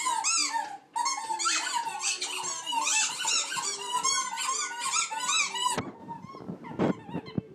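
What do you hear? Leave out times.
Rubber squeaky dog toy squeaked over and over in quick succession as a Doberman puppy chews on it, with short breaks.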